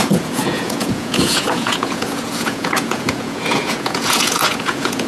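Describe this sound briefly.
Vinyl planner stickers being handled, peeled from their backing sheet and pressed onto a planner page: crinkly rustling of the sticker sheet with scattered sharp ticks.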